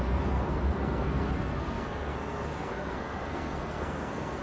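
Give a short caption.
Street traffic: motor vehicles driving past with engine and tyre noise.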